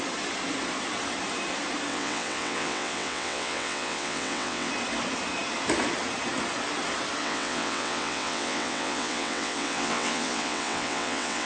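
Several robot vacuums (iRobot Roombas, a Shark, a Eufy, an iLife and others) running together, sweeping up confetti from a tile floor: a steady whir of motors and brushes, with a single short knock about five and a half seconds in.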